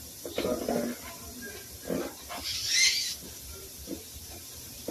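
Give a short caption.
Dental equipment at a patient's open mouth: two brief hisses.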